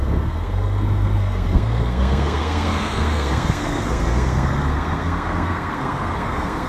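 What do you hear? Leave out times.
Road traffic: a motor vehicle's engine runs low, its pitch shifting in steps.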